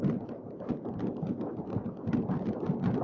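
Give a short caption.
Many fireworks going off at once, heard as one continuous crackle of overlapping pops and bangs over a constant low rumble of booms.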